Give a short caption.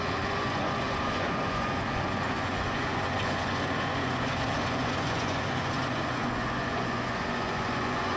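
Caterpillar 815B soil compactor's diesel engine running steadily under load as it works fill.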